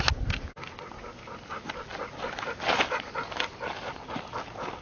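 Pit bull puppy panting softly in quick, uneven breaths.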